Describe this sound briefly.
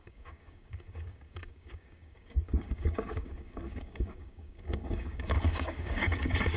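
Skis scraping and swishing over packed snow in irregular strokes, with several sharp thumps from the ski run's bumps.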